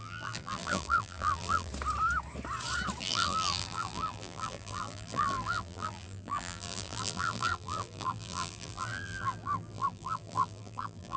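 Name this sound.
Muscovy duck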